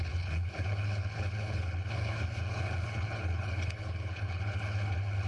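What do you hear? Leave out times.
Mini stock race car's engine heard from inside the car, running hard.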